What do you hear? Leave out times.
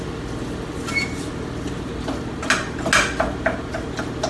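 A utensil clicking and scraping against a frying pan at irregular intervals as ground beef is stirred and broken up, over a steady low hum.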